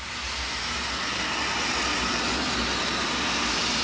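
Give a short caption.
EF65 electric locomotive running light past on the rails.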